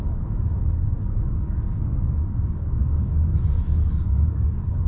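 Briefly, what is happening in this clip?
Electric passenger train running, heard from the driver's cab as a steady low rumble.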